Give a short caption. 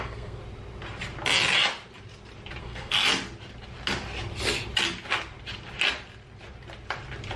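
Plastic packaging of an instant yakisoba tray being peeled open and handled: crinkling and rustling in several sharp bursts, with lighter clicks and knocks of the plastic tray on a stainless steel sink.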